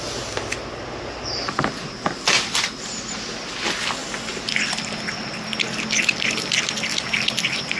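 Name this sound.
cat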